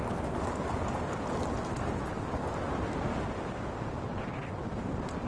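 Wind rushing over the microphone of a moving motorcycle, a steady dense noise with the vehicle's running and its tyres on a gravel road underneath.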